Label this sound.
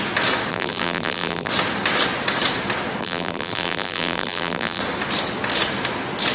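ratchet wrench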